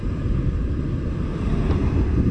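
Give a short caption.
Wind buffeting the microphone over the wash of ocean waves against the rocks, a loud uneven rumble with no distinct knocks.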